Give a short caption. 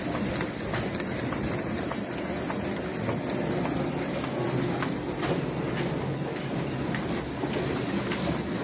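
Sheet-fed offset printing press running steadily, a continuous mechanical clatter with fast, even clicks from its rollers and sheet feed.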